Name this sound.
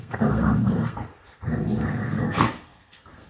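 dog growl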